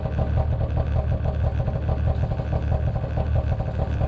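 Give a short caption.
A vehicle engine idling steadily.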